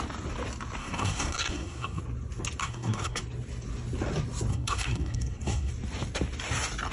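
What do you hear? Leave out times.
A puppy chewing and tearing at a cardboard toilet paper roll: irregular crinkling, ripping and small knocks.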